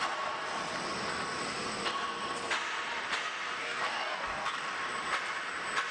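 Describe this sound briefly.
Elastic tape dyeing and finishing machine running: a loud, steady mechanical noise with several humming tones.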